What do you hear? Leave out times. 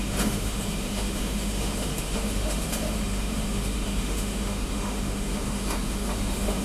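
Electric cotton candy machine running: a steady motor hum from the spinning head as floss is spun, with a few sharp clicks.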